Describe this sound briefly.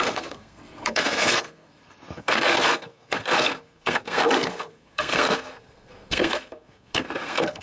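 Snow shovel scraping and chopping into a hard, frozen snowbank.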